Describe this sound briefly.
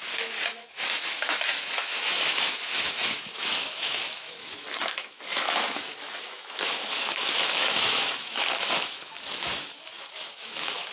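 Crinkly wrapping being handled and folded as food parcels are packed, rustling irregularly on and off.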